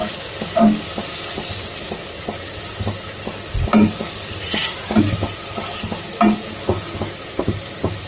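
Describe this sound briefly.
Hard-boiled eggs frying in oil spiced with turmeric, chilli powder and garam masala, with a quiet sizzle.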